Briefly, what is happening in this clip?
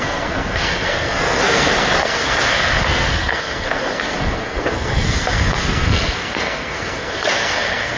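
Ice hockey heard from a helmet-mounted camera: skate blades scraping the ice, with sharp clacks of sticks and puck here and there and players' voices.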